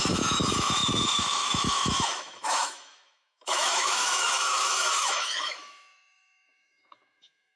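Milwaukee M18 Fuel 2982-20 cordless metal-cutting circular saw cutting through metal plate, a harsh whine with rapid chatter from the carbide blade, ending a little over two seconds in. After a short break the saw runs again for about two seconds, then winds down and stops, leaving only a couple of faint ticks.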